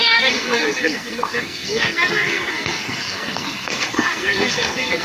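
Children's voices chattering and calling, loudest just at the start and then fainter and more scattered. Two sharp knocks come about two and a half and three and a half seconds in.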